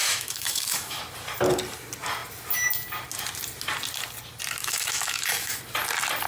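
Foil wrapper of a block of cream cheese crinkling and tearing as it is peeled open by hand. The crackles come in short, irregular bursts and grow busiest in the last few seconds.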